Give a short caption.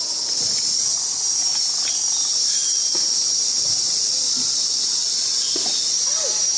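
Steady high-pitched drone of insects.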